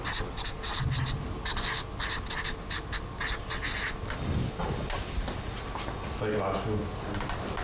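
Felt-tip marker writing on flip-chart paper: a run of short, scratchy strokes as a word is written, thinning out after about five seconds.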